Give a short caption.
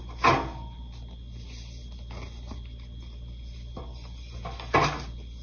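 Hardcover books being set down and stood up on the bottom shelf of a metal rolling cart.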